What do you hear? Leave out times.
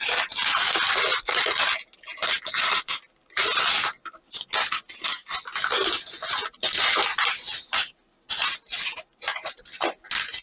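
Paper crinkling and rustling as hands fold and pinch a thick, many-layered origami model, in irregular bursts with short silent gaps.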